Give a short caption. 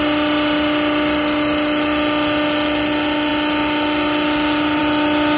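Hydraulic power unit of a vertical used-clothes baler running with a steady motor hum.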